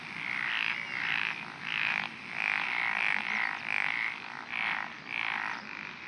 Japan, Shiga, Otsu, Sakamoto, レオパレス２１ - 202006221842 Frogs in a Rice Paddy by a Road
Title: 202006221842 Frogs in a Rice Paddy by a Road
Date: 202006221842
Recorder: Sound Devices MixPre-6 mk1
Microphone: Davinci Head mk2
Technique: Binaural Stereo
Location: Sakamoto, Shiga, Japan
GPS: 35.075152, 135.871114
Content: binaural, head, hrtf, frog, road, wind, rice, field, paddy, japan, old man, children, cars, traffic, ambiance, 2020, summer, sakakmoto, shiga, kansai